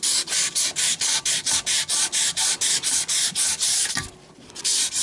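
800-grit wet/dry sandpaper rubbed back and forth on the aluminum body of a model passenger car, wet with soapy water, to take out deep scratches. Quick, even, hissing strokes, about three or four a second, with a brief pause near the end.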